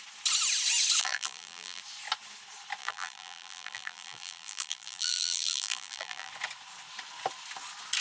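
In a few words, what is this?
PEX expansion tool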